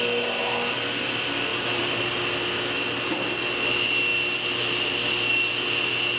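Table saw running with a steady whine while leg blanks are ripped to final width.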